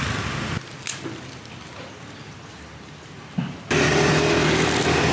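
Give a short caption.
Street traffic: motor vehicle engines running nearby.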